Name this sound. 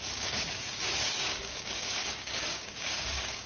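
plastic bag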